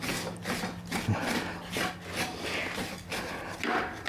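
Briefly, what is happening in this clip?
A long-handled brush scrubbing caked grass and dried mud off the top of a riding mower's cutting deck, in a run of quick scraping strokes with a few sharper knocks among them.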